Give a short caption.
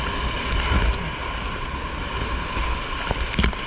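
Big-water whitewater rapids rushing around a kayak, with waves breaking over the bow and splashing. Water and wind buffet the deck-mounted action camera's microphone, adding a heavy low rumble and occasional sharp clicks.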